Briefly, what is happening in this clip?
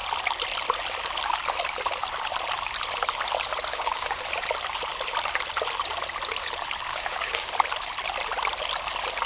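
Shallow rocky stream trickling and splashing over stones: a steady, light-toned rush of water with many tiny splashes and drips through it.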